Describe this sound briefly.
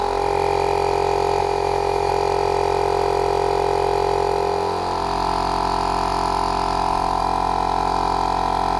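Battery-powered handheld, drill-style portable air compressor running steadily under load as it inflates a pickup truck tyre.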